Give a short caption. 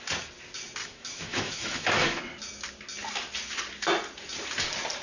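Metal grill parts and their plastic wrapping handled while being unpacked: irregular clinks, clatters and rustling.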